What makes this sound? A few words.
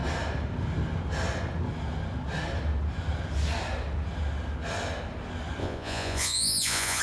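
breathing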